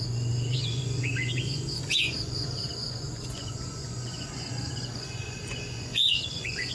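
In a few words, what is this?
bulbul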